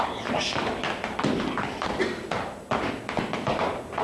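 A run of irregular light taps and knocks, with faint voices in the background.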